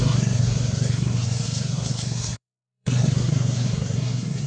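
An engine running steadily with a low, pulsing hum. The sound drops out completely for about half a second around two and a half seconds in.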